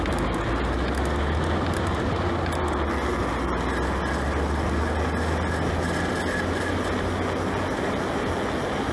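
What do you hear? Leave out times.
Mountain bike rolling along a dirt track: steady ride and tyre noise.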